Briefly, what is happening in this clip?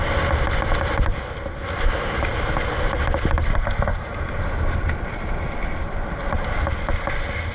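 Mountain bike descending a dirt trail: tyres rolling and the bike rattling and knocking over bumps, with wind rumble on the microphone.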